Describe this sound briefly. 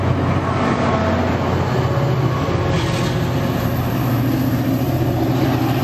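MBTA commuter train coaches rolling past close by as the train pulls out, wheels clicking over the rail joints.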